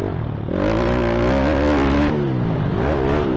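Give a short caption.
YCF pit bike's single-cylinder four-stroke engine being ridden hard on a dirt motocross track, loud and close up from the rider's helmet. Its pitch climbs and drops again and again as the throttle is opened and shut.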